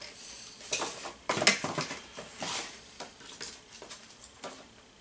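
Rummaging in a cardboard packaging box: an irregular string of knocks, taps and rustles as things inside are handled, busiest about a half to one and a half seconds in.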